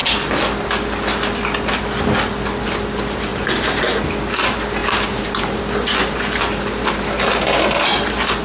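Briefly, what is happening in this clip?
Metal spoons and chopsticks clinking and scraping against ceramic bowls and plates in irregular clinks, with a faint steady hum underneath.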